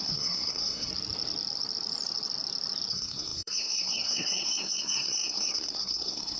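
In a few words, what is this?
becard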